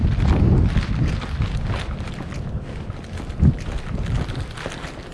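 Footsteps on a concrete driveway and sidewalk, with wind rumbling on the microphone and a single thump about three and a half seconds in. The sound slowly gets quieter.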